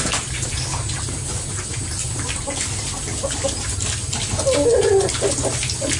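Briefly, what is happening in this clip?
Piglets feeding at a concrete trough: a stream of short wet chewing and smacking clicks.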